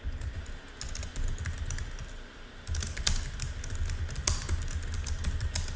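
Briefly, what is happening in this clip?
Computer keyboard typing: irregular keystrokes entering a line of code, over a low background rumble.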